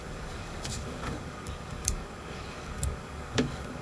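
Plastic LEGO-compatible minifigure parts clicking as they are handled and pressed together: a few faint, separate snaps, the sharpest about two seconds in.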